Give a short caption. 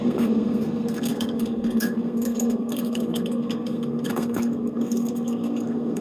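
Scattered light metallic clicks and scrapes as the front brake caliper's spring clip is worked into place by hand, over a steady low hum. A few of the clicks are louder than the rest.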